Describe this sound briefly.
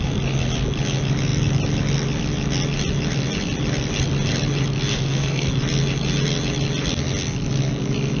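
Large conventional trolling reel being cranked under the load of a hooked wahoo, its gears ticking rapidly, over the steady drone of the boat's engine and rushing water.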